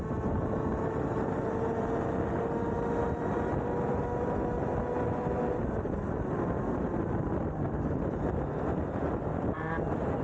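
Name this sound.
kart engine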